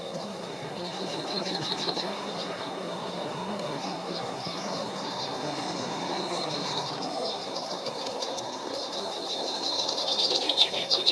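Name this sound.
songbird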